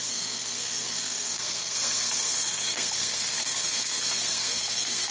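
Gas-oxygen hand torch burning with a steady hiss, its flame on a glass neon tube to soften the glass so that a hole can be blown through it.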